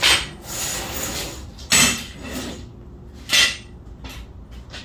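Three sharp knocks of hard objects being handled and set down, with a rustle between the first two; the loudest knock is about two seconds in.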